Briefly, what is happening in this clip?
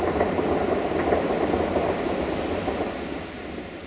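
Diesel locomotive running as it approaches with its train.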